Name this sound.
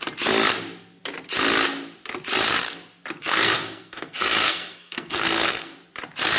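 impact wrench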